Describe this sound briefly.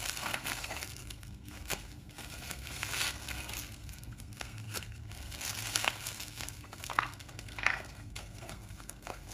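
Plastic packaging crinkling and rustling as scissors cut through a black plastic mailer bag wrapped in clear tape and hands tear it open, with irregular crackles and sharp snips.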